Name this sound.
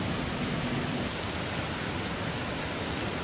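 river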